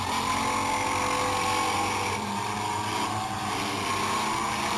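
Demolition derby car engines running on a dirt track: a steady, loud drone that shifts a little in pitch as the cars drive.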